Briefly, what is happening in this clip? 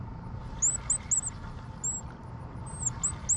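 Small birds chirping.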